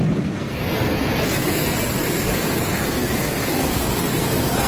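Fast-flowing muddy flash-flood water rushing in a torrent: a loud, steady roar of water that turns brighter and fuller less than a second in.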